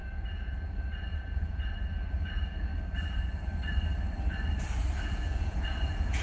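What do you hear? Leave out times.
Norfolk Southern diesel freight locomotive approaching, its low engine rumble building steadily.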